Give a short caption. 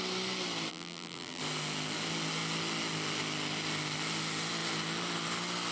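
Turbocharged diesel engine of a Case Limited Pro/Super Farm pulling tractor running flat out under load as it pulls the sled, with a high turbo whistle over it. The engine pitch sags in steps as the load builds.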